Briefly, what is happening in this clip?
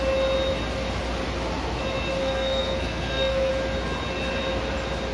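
Rushing, crashing water of an indoor wave pool, with a steady horn-like tone over it that swells and fades unevenly.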